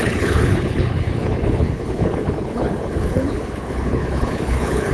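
Steady low rumble of wind and engine noise while riding a motorbike through traffic, with wind buffeting the microphone.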